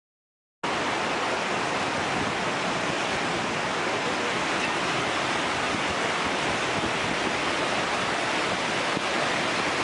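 Rough surf breaking on a sandy beach, a steady, even hiss that cuts in suddenly about half a second in.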